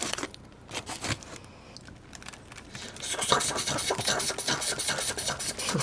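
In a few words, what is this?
knife cutting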